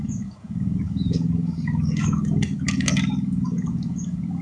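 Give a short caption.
Shallow river water running and trickling over stones close to the microphone.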